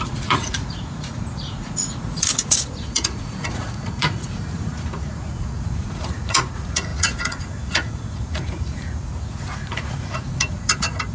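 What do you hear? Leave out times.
Scattered sharp metallic clicks and clinks of a hand wrench on a bolt and a steel cable bracket at an automatic transmission's shift linkage, coming at irregular moments over a low steady hum.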